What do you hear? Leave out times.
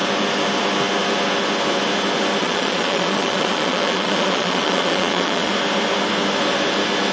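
Steady machine hum: an even, fan-like rush of noise with a constant low tone, no rise or fall.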